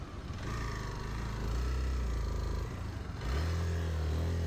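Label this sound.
motorcycle engine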